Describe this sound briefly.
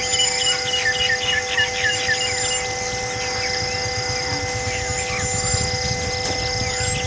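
Wild birds calling.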